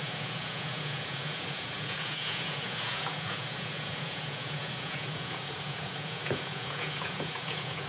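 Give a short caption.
Chopsticks and utensils clicking and clinking against a stainless steel bowl and a glass container.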